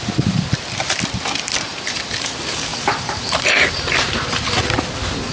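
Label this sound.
board cover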